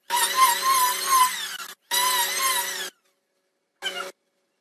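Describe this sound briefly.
Handheld electric planer running and shaving a wide wooden plank in several bursts. Each burst is a steady motor whine with a wavering cutting tone over it, and each cuts off suddenly into silence.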